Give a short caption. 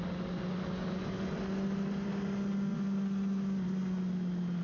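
Honda sport motorcycle engine heard from an onboard camera.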